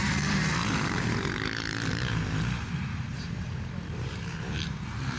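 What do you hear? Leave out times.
Motocross motorcycle engines out on the track, revving up and falling back over and over as the bikes accelerate and shift.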